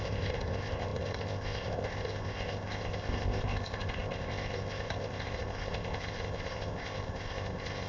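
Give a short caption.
Riding noise from a fixed-gear bicycle on a paved path: a steady rolling sound from the tyres and drivetrain, with frequent small rattles and clicks.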